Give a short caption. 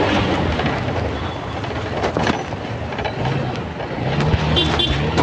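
Motorbike engine running while riding through city traffic, its low hum rising and falling with the throttle over road and wind noise.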